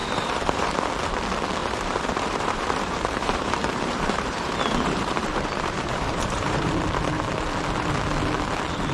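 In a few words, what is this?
rain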